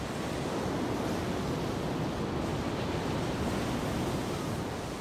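Sea surf breaking against a rocky shore: a steady, rushing wash of waves that swells slightly in the middle and eases off near the end.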